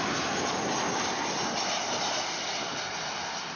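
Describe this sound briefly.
Boeing 737-700's CFM56-7B jet engines on landing approach passing close by.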